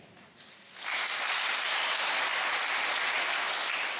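A congregation applauding, many hands clapping together. The applause starts suddenly about a second in and begins to die away near the end.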